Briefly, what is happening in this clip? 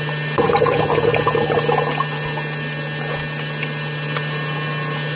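Underwater sound with bottlenose dolphins.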